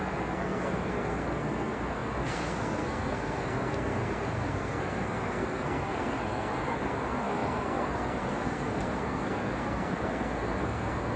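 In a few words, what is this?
road traffic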